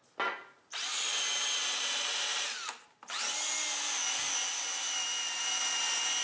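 Die grinder spinning a wire cup brush against a cast-iron drill press table, scrubbing off torch-heated paint drips. It runs in two spells, about two seconds from a second in, then after a brief stop about four seconds more, a steady high whine over harsh scraping.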